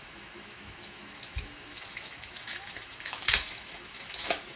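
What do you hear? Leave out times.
Foil wrapper of a 2017 Panini Collegiate Elite football card pack being torn open and crinkled by hand.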